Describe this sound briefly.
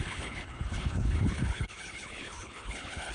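Axial Wraith radio-controlled rock racer's electric motor and gears whining, the pitch rising and falling with the throttle as it crawls over rock.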